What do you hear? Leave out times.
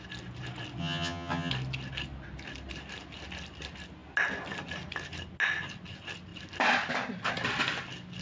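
Stone pestle grinding spice paste on a flat volcanic-stone mortar (cobek and ulekan): a steady scraping rub broken by many sharp knocks of stone on stone.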